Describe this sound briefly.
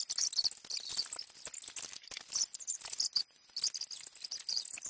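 Small plastic LEGO pieces clicking and clattering as they are handled, pressed together and set down on a hard tabletop: a dense run of light plastic clicks with a couple of short pauses.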